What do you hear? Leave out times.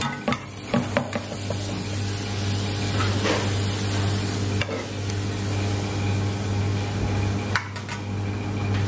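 Puntarelle (chicory shoots) sizzling in hot oil and soy sauce in a pan as they are stirred and tossed, with a few sharp knocks of the utensil against the pan. A steady low hum runs underneath.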